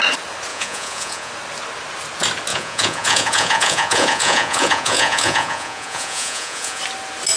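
Irregular clicks and knocks of a screen-printing jig being handled as the screen frame and its metal clamps are set over a wooden baseball bat, mostly in the middle of the stretch, with one sharp click near the end.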